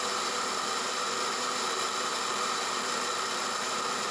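Monarch 10EE lathe running under its retrofitted DC drive while a carbide tool takes a steady 50-thousandths cut on the bar: a faint, even hiss with a few steady whining tones.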